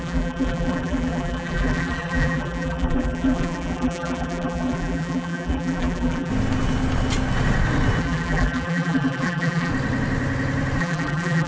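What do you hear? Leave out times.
Inside a 1997 Scania CN113CLL bus on the move: the Scania DSC 11.71 six-cylinder diesel drones under road noise.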